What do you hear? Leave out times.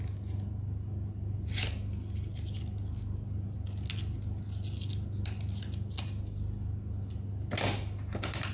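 Stationery being handled: scattered clicks, taps and short rustles of pencils, a cardboard crayon box and a tin pencil case.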